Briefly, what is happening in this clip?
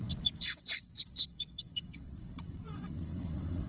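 Baby macaque screaming in short, very high-pitched shrieks.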